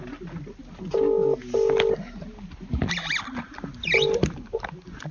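British telephone ringback tone heard over a phone speaker: a double ring, two short steady 'brr-brr' tones, then after a pause a single ring that is cut short as the call is answered by voicemail.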